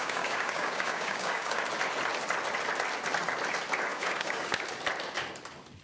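Applause, a dense patter of many hands clapping that dies away near the end.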